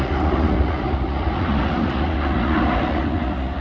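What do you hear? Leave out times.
Airbus A350-900's Rolls-Royce Trent XWB turbofan engines rumbling with a faint steady whine as the airliner climbs away after take-off, heard from the ground.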